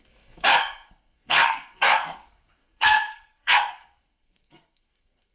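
A Welsh terrier puppy barks in short, loud yaps, five in under four seconds and one more at the very end, excited play barking at a light it is chasing.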